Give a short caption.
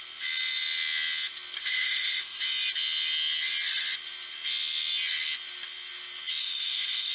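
Belt grinder with a coarse 36-grit belt grinding the profile of a Damascus steel blade. The grinding noise swells and eases unevenly as the blade is pressed to and eased off the belt.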